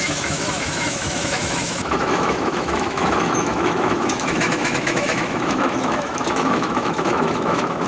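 An engine running steadily, with a rhythmic ticking beat; the sound changes abruptly about two seconds in.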